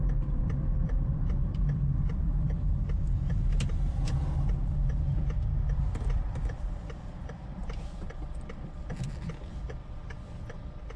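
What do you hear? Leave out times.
Car interior road noise while driving.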